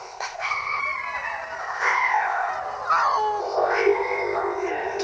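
A chorus of sled dogs (huskies) howling. Several voices overlap in long, drawn-out notes that slide mostly downward.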